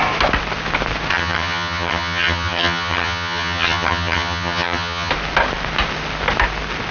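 Irregular sharp crackles and clicks, a few each second, over a soft steady hiss.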